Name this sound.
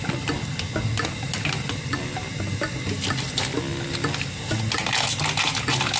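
stove igniter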